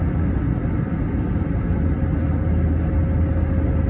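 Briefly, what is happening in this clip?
Steady cabin noise of an Airbus A320 climbing out, heard from a seat over the wing: a constant low hum from the IAE V2527-A5 engines mixed with rushing airflow, with a thin steady tone running through it.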